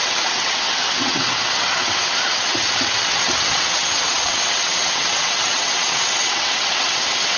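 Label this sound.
cicada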